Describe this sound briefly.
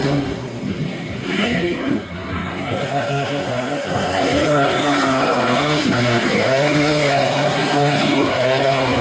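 Dirt-bike engines revving up and easing off again and again as the bikes ride the track.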